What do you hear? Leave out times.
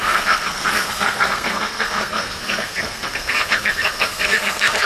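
A flock of Swedish Blue and Chocolate Indian Runner ducks quacking and chattering in faint, rapid bursts.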